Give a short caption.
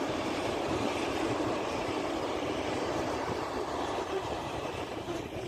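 Open freight wagons of a coal train rolling past on the rails, a steady noise of wheels on track.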